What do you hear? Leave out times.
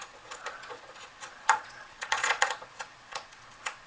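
Small screwdriver tips clicking and scraping against a DIP chip and its socket as the Amiga 2000's Denise chip is pried up from the motherboard. Irregular light clicks.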